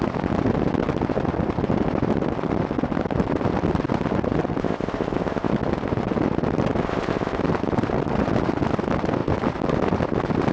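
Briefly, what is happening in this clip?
Motorcycle cruising at road speed: a steady rumble of engine and wind rush, with dense crackling from wind buffeting the microphone.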